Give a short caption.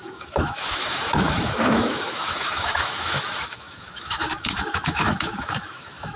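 A knife cutting and prying fresh coconut flesh away from the shell in small pieces. It makes a run of irregular scrapes and sharp clicks as the blade works through the hard flesh and knocks against the wooden board.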